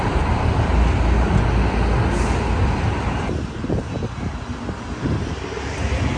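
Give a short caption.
Steady outdoor rushing noise with wind buffeting the microphone.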